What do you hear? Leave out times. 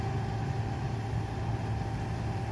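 Laverda M306 combine harvester running steadily as it harvests grain: a deep, even engine drone with a faint higher whine that comes and goes, growing slowly fainter.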